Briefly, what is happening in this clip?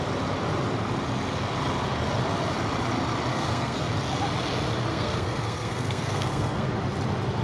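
Many demolition derby car engines running together on the arena floor, a steady, dense mechanical din with no single crash standing out.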